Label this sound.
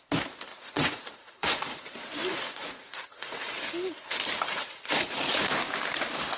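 chopping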